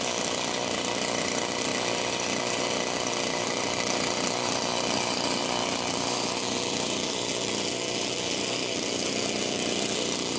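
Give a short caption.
Robin Subaru brush cutter's small petrol engine starting: a few short knocks.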